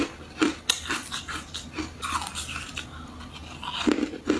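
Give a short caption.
Close-miked biting and chewing of yellow foam-ice balls: clusters of quick, crisp crunches one after another, over a low steady hum.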